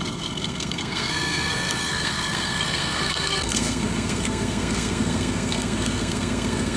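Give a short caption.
SureFlow electric drain cleaning machine running steadily.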